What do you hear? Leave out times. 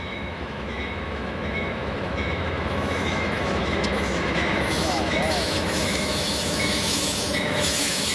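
Amtrak passenger train led by a GE Genesis diesel locomotive approaching and rolling in past the platform, growing steadily louder as engine and wheel noise build.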